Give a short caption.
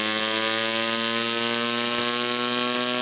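Homemade 6.5 cc single-cylinder four-stroke glow model engine with a rotary valve, running on a test bench and accelerating a heavy flywheel.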